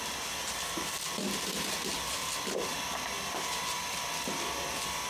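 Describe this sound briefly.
Kittens scampering and wrestling on a plastic sheet over carpet: scattered light taps and rustles.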